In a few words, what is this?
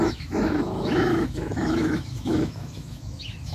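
puppy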